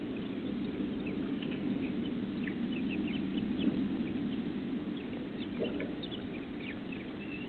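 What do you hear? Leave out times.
Backyard chickens clucking and chirping faintly in short scattered calls over a steady low hiss, heard through a Ring security camera's microphone.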